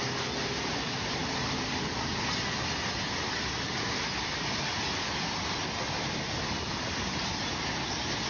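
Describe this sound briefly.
Freight train's open wagons passing at speed: a loud, steady noise of steel wheels running on the rails, with no letup.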